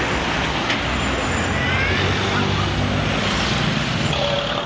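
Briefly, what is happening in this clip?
Street traffic: cars, a pickup taxi and motorcycles driving past, their engines and tyres making a steady loud rumble.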